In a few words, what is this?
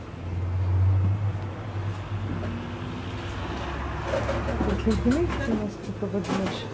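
vehicle engine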